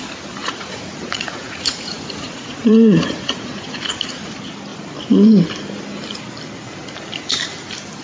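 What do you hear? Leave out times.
Knife and fork clicking and scraping on a plate while cutting a tortilla pizza, with chewing and crunching of the crisp crust between bites.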